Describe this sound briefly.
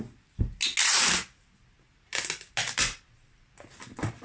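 Packing tape ripped off the roll in several short rips.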